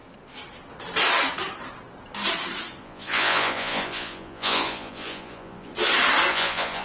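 Five loud bursts of rattling, rustling noise, each half a second to a second long, with quiet between them.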